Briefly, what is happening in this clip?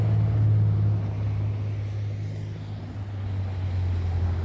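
Wet outdoor ambience in the rain.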